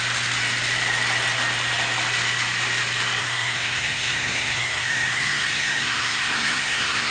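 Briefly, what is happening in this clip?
Battery-operated TrackMaster toy trains running on plastic track: a steady small-motor whir with the wheels and gearing rattling.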